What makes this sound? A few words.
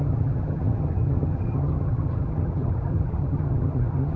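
motor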